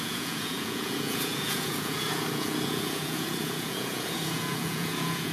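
Steady low engine hum, like a motor vehicle running out of sight, growing a little stronger in the second half.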